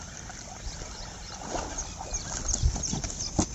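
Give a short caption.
A snakehead (murrel) being landed on a grassy bank: small knocks and rustles as it is swung out of the water and flops on the grass.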